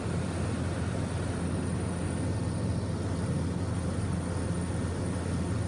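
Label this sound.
airplane engine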